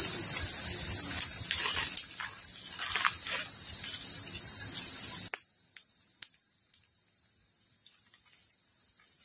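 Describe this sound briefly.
Steady high-pitched chorus of tropical forest insects.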